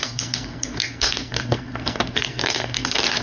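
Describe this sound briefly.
Packaging of a heart-rate sensor being opened by hand.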